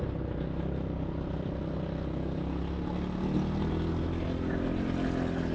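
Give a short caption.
ATV engine running steadily under way.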